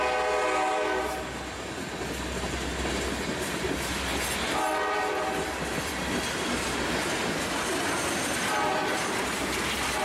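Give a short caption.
Freight train passing a grade crossing.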